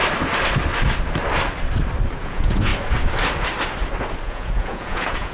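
Wind buffeting the microphone in gusts, a loud low rumble, with irregular sharp clicks and rattles throughout.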